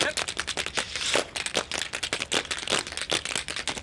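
Group tap dancing on concrete in work boots fitted with metal taps: a fast, dense run of sharp tap strikes in an uneven rhythm.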